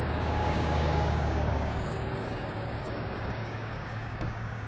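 A vehicle engine runs steadily with road noise. The low hum is strongest for the first two seconds, then eases off.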